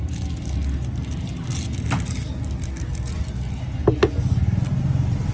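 Steady low rumble of road traffic, with two short sharp clicks about four seconds in.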